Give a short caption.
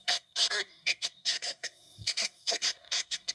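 Spirit box app on a phone sweeping rapidly through radio-like snippets.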